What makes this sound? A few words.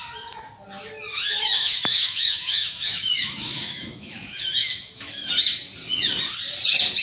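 bird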